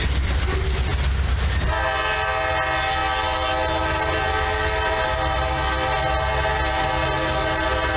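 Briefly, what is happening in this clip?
Freight train's boxcars rumbling and clacking along the rails.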